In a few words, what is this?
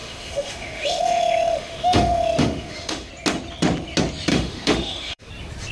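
machete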